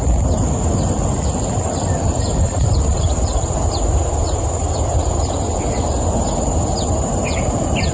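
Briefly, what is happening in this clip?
Outdoor ambience of insects: a steady high-pitched drone with a pulsing trill above it, over a low rumble.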